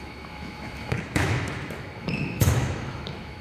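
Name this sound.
volleyball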